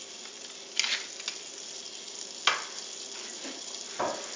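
Butter and olive oil sizzling gently in a stainless steel skillet, a steady hiss, with a few sharp clicks and a short knock near the end.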